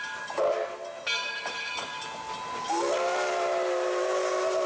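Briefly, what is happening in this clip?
Edison steam locomotive passing close by.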